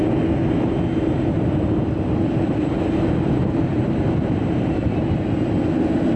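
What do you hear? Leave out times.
ATR 72-500 turboprop's engines and propellers running at high power with a steady propeller tone.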